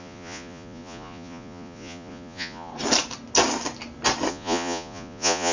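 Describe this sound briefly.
Wet, close-up chewing and mouth smacking from a mouthful of kimchi. After a quiet start.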